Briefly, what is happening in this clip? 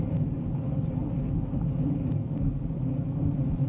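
Steady low rumble of wind buffeting the microphone and tyres rolling on pavement as a mountain bike is ridden along a paved path.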